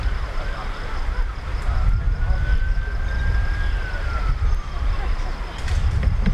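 A siren wailing in the background: one slow rise and fall in pitch, then a second rise near the end, over a steady low rumble.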